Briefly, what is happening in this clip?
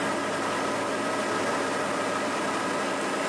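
Steady cabin noise of an Embraer E175 airliner in flight: the rush of air along the fuselage mixed with the drone of its GE CF34 turbofan engines.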